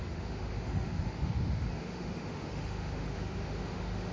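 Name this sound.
traffic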